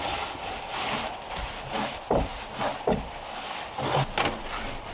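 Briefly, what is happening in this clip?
Irregular thuds and scrapes of a long-handled hand tool striking and working sandy soil at the base of a timber wall.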